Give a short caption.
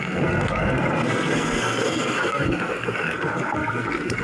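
Underwater scuba breathing: a regulator's breaths and exhaled bubbles gurgling and rushing in surges.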